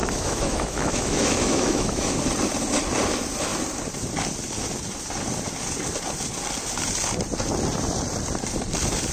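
Wind rushing over the microphone of a camera carried down a ski slope, with the scrape of snow sliding underfoot rising and falling in loudness.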